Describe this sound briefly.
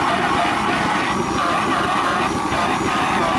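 Handheld electric teat-cleaning brush running as it scrubs and washes cows' teats, a steady mechanical whir with spraying water.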